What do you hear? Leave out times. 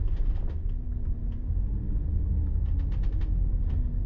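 Riding inside a bus: the engine runs under a low rumble.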